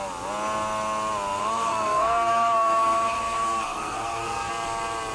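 Electric RC model plane's motor and propeller whining in flight. The pitch wavers down and up several times as throttle and distance change, and it is loudest about two and a half seconds in.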